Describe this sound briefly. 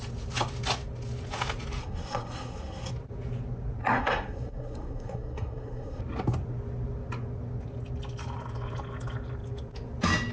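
Kitchen handling sounds: faint rustling.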